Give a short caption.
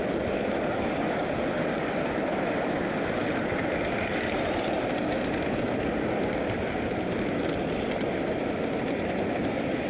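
Large-scale model train rolling along the track, its wheels making a steady running noise close up from a camera riding on the train.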